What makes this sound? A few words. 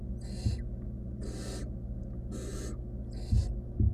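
owl nestling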